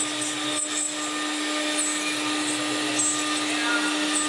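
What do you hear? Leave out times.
LH-5101-S CNC router's spindle running with a steady whine while its bit carves into wood, the cutting noise briefly dropping out a few times.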